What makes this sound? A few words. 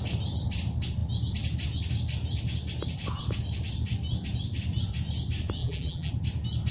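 songbird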